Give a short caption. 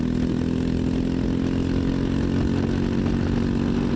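Briggs & Stratton LO206 kart's single-cylinder four-stroke engine running hard on track.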